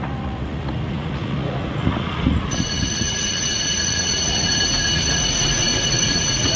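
Electric school bell ringing steadily: a high, many-toned ring that starts suddenly about two and a half seconds in, over a steady low background noise.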